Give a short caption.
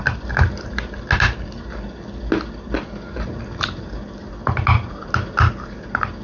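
Close-miked biting and chewing of a chunk of edible clay: sharp, crisp crunches come in scattered clusters, with quieter chewing in between.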